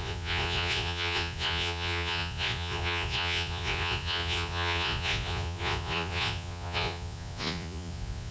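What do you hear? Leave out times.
Hand-cranked eggbeater drill turning, its gears clicking and rattling rapidly as the bit bores a screw hole into the wooden rifle stock for the trigger guard.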